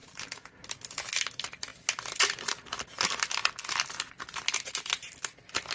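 Foil trading-card booster pack wrapper crinkling as it is handled and torn open: a continuous run of quick crackles and rustles.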